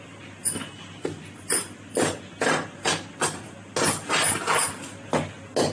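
Spoon stirring and scraping through crumbly gram flour in a stainless steel bowl, working in the hot oil: about a dozen irregular scrapes, louder and quicker from about two seconds in.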